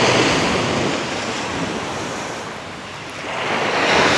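Small sea waves breaking and washing up a sandy beach: one wash fades away over about three seconds, then the next wave swells near the end.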